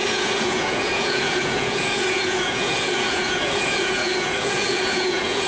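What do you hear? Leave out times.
Class 390 Pendolino electric train running through the station at speed without stopping.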